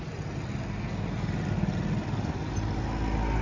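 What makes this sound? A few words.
traffic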